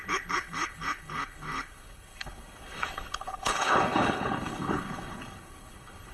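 A rhythmic series of duck quacks, about three to four a second, then a fainter crack and, a little past halfway, a single loud shotgun blast whose report trails off over the next two seconds.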